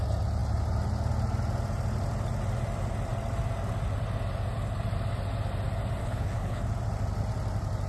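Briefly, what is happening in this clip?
Ford 4000 tractor engine running steadily close by while it works a front-loader bale grapple.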